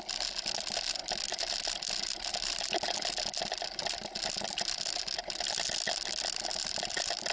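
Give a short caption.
Bicycle and its handlebar-mounted camera rattling over a rough track.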